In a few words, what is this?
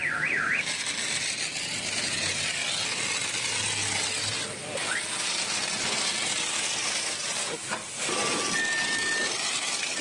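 car alarm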